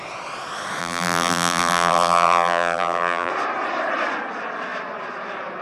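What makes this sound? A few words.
model jet turbine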